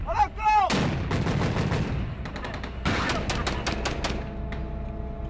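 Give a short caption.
Heavy small-arms fire in a street battle: repeated rifle and machine-gun shots.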